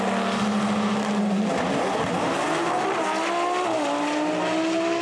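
Drag cars, one of them a twin-turbo Audi R8, held at steady revs on the start line, then launching about one and a half seconds in. The engine pitch climbs, then drops at upshifts about three and a half seconds in and again near the end.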